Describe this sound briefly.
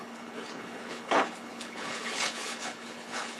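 Bowls and utensils clinking and knocking on a kitchen counter as shrimp are dipped in tempura batter.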